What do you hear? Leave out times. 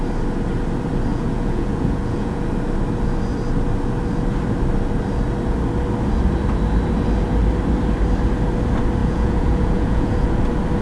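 City bus driving, heard from the driver's cab.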